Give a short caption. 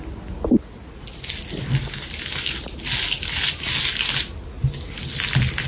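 Wooden spoon stirring and mashing a thick, oily nut paste in a ceramic bowl.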